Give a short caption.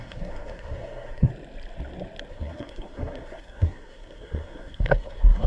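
Muffled underwater sound heard through a camera's waterproof housing: a steady wash of moving water with scattered clicks and knocks.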